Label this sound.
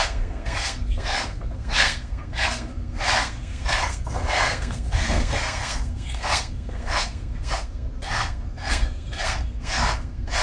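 dog brushing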